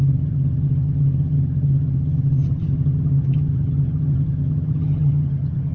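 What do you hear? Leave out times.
Car engine and road noise heard from inside the moving vehicle.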